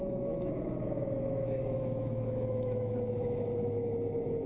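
Motor vehicle engine running with a steady hum that slowly drops in pitch, over a dense low rumble, muffled.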